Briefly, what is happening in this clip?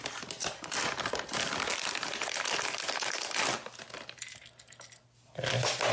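Plastic packaging bag crinkling and rustling as it is torn open and handled.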